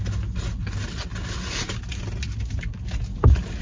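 Foil and paper sandwich wrapper rustling and crinkling as it is unwrapped by hand. A single low thump about three and a half seconds in is the loudest sound.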